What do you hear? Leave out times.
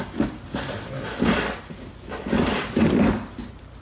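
English bulldog rummaging nose-first in a plastic storage bin of dog toys.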